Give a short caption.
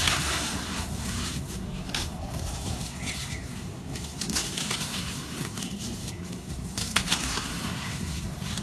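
Dry lumps of red dirt crumbling in bare hands.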